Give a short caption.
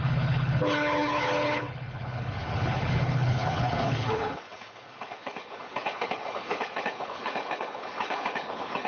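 WDP-4D diesel locomotive's EMD two-stroke V16 engine running hard as it comes through.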